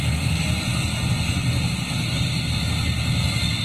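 F-35B Lightning II's jet engine running at high power: a steady, deep rumble with a hiss over it, holding level throughout.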